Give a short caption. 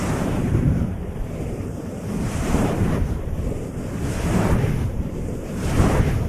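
Hands rubbing and massaging the ears of a 3Dio binaural microphone.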